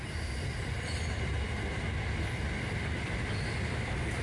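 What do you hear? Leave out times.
A passing train: a steady low rumble with high-pitched wheel squeal from the rails that comes and goes. There are a few brief sharp clanks along the way.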